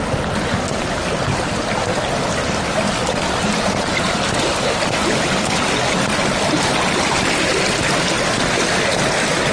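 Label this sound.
stream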